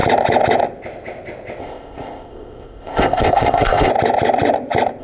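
Airsoft electric guns firing full-auto bursts, about ten shots a second: a short loud burst, a fainter burst, then a longer loud burst with one sharp crack in the middle of it.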